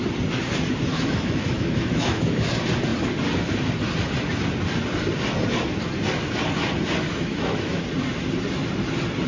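Freight train of bogie hopper wagons rolling steadily past: a continuous rumble of steel wheels on rail, with repeated clicks from the wheels and wagons.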